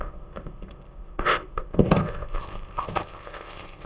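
Packaging being handled: a few light knocks, then about a second and a half in a rough tearing and crinkling lasting a little over two seconds, as a sealed hockey card hobby box is taken from its cardboard case and its plastic wrap torn.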